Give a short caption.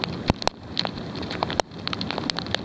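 Hailstorm: steady heavy rain with dense, irregular sharp clicks of hailstones striking the window and nearby surfaces.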